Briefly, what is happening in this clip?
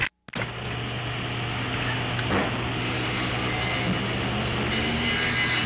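Rough, hissy audio track of an old Sony skip-field videotape playing back, over a steady low hum, with a few clicks.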